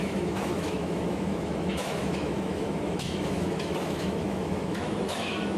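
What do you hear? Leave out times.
Bread-production machinery running: dough-sheeting rollers and a perforated conveyor belt give a steady low mechanical hum, with frequent irregular clanks and rattles.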